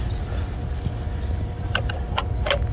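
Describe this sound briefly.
Oil filter housing cap on a Mercedes-Benz 300SE's 3.2-litre straight-six being unscrewed by hand: a few sharp clicks and creaks.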